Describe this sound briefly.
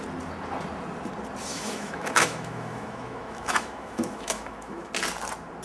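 A stiff stencil sheet being handled against a painted board.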